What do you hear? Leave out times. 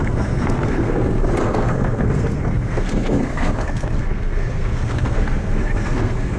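Mountain bike descending a dirt singletrack at speed: wind buffeting the bike-mounted camera's microphone over the rumble of tyres on dirt and rock, with many sharp rattles and clicks from the bike.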